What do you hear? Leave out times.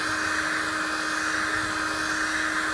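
Electric heat gun running steadily: a constant rush of hot air with a hum, softening a plastic sheet held over it for forming.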